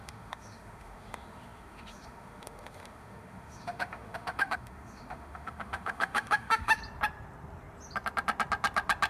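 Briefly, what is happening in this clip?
Gouldian finches giving scattered thin, high-pitched chirps and short twitters.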